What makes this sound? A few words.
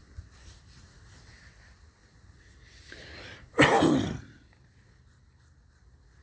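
sneeze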